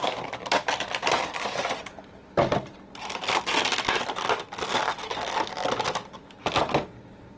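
Clear plastic packaging of a Funko Pop vinyl figure crinkling as it is pulled from its cardboard box and the figure is worked out of the insert: irregular bursts of crackling with sharp clicks, stopping about seven seconds in.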